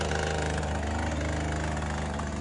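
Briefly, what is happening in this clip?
Two-stroke petrol chainsaw being pull-started.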